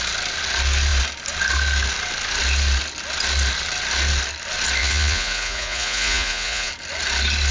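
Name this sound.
quilting machine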